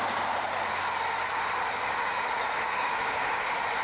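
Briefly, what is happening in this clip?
InterCity 125 High Speed Train with MTU-engined Class 43 power cars passing at speed.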